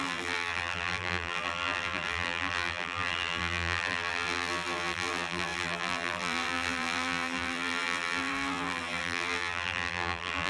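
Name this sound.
race car engine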